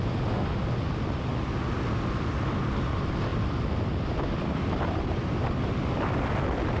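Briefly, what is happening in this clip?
Steady wind rumble buffeting the microphone of a camera moving at road speed, with road noise underneath.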